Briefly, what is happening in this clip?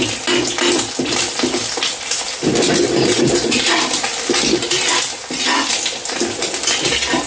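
Metal spatula scraping and clinking against a wok while an egg fries, with a steady sizzle underneath.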